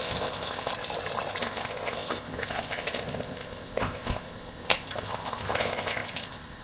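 Hot, freshly boiled water is poured into a cooking pot of mutton and potatoes in a steady splashing pour that stops about six seconds in. A few short knocks come shortly before the pour ends.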